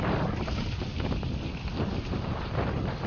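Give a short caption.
Wind rushing over the camera microphone as a mountain bike rides a dirt trail at speed, with a constant low rumble from the tyres and frequent knocks and rattles from the bike bouncing over the ground.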